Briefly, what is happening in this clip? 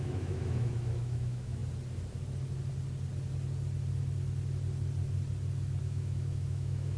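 A steady low droning hum, even throughout.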